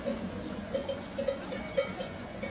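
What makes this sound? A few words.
animal bell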